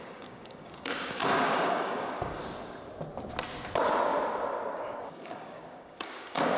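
Skateboards popped and landed on a smooth concrete floor: sharp clacks about a second in, around four seconds in and near the end, each a pop followed a fraction of a second later by a louder landing, echoing through a large hall.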